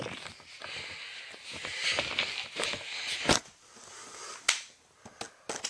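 Handling noise from plastic toy trains and the camera being moved by hand: scuffing and rustling with a string of sharp clicks, several of them close together near the end.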